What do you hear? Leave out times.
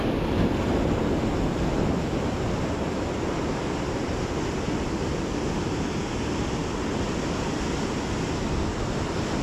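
Ocean surf breaking and washing over shore rocks in a steady rush, with wind on the microphone.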